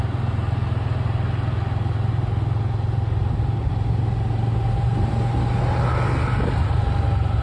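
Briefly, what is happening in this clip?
Motorcycle engine running at a steady, slow cruise, heard from the rider's seat as a constant low hum.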